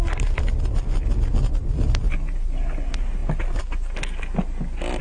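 Aftermath inside a car's cabin just after it struck a moose: a heavy low rumble from the car that eases off after about two and a half seconds, with scattered clicks and knocks as the knocked-loose dash camera and loose things shift about, and a short noisy burst near the end.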